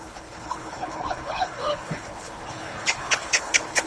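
Puppies whimpering in short, squeaky rising-and-falling whines, followed near the end by a quick run of short sharp sounds about five a second.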